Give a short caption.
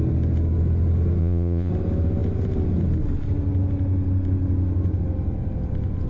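Cummins ISB 6.7 diesel engine and ZF Ecolife six-speed automatic of an Alexander Dennis Enviro400 double-decker bus running under way.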